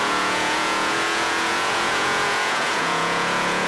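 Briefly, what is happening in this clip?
Stock car's racing engine heard from inside the cockpit at racing speed.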